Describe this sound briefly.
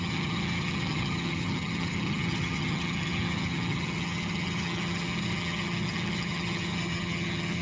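The U-77 Miss Wahoo unlimited hydroplane's engine runs loud and steady at speed, with the rush of spray and wind over the open cockpit.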